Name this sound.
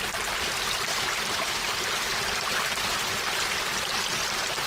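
rushing noise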